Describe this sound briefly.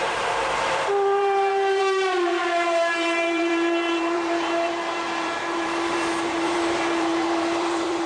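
WCAM1 electric locomotive's horn.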